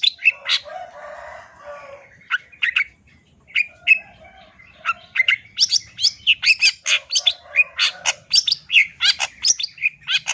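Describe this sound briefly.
Long-tailed shrike (cendet) singing.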